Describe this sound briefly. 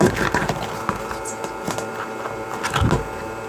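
Handling noise from leather-working by hand.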